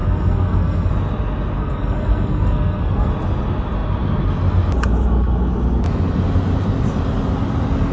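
Steady low rumble of a vehicle driving on the road, engine and tyre noise with no let-up. Two short clicks about a second apart come around four and a half seconds in.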